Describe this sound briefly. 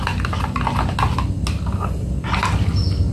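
A metal spoon stirring a liquid cleaning mixture in a plastic measuring jug, clicking irregularly against the sides.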